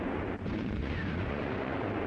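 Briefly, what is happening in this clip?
Wartime bombing soundtrack.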